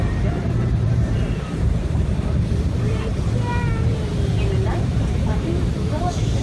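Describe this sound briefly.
Tour boat's engine running steadily, a low drone, with passengers' voices faint over it.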